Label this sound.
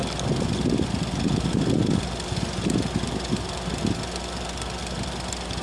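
animal cries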